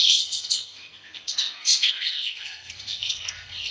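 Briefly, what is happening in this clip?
Duck drinking from a clay water bowl: its bill dabbling in the water makes a quick, irregular run of wet clicks, splashes and slurps.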